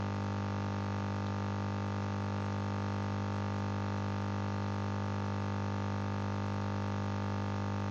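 Steady low electrical mains hum with a row of higher overtones, unchanging throughout.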